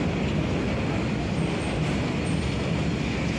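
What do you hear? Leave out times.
Empty BOXN open-top steel freight wagons rolling past close by: a steady rumble and clatter of steel wheels on the rails.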